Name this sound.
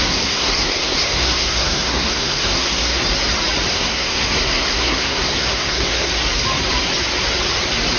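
noise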